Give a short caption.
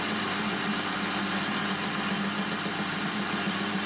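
Small lathe running at about 400 RPM while its tool takes a slow facing cut across a 3.5-inch home-cast aluminium block, cut dry without lubricant.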